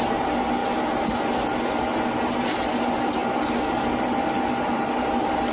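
A cloth wiping and rubbing over a cured epoxy resin surface, soft and intermittent, over a steady background hum and hiss.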